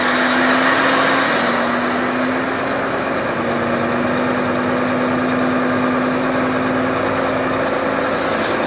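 Volvo FH truck's diesel engine running with a steady drone whose pitch shifts slightly a few times, pulling a lowboy trailer loaded with an excavator.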